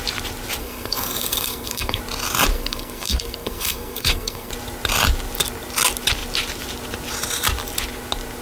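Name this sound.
knife carving wood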